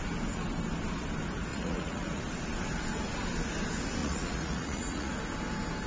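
MTR Tung Chung line K-Train running at speed between stations, heard from inside the car: a steady rumble of wheels on rail and running noise, with a faint steady whine coming in about three seconds in.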